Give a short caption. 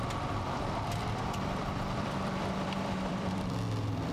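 Peugeot 306 XSi's four-cylinder engine under load, heard from inside the car at track speed.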